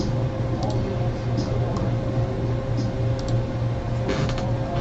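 Scattered clicks of a computer mouse and keyboard, with a quick run of clicks a little over four seconds in, over a faint steady hum.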